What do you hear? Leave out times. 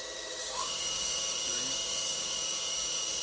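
Hardinge GX480 vertical machining center's spindle running with a steady electric whine, holding a tool but not cutting.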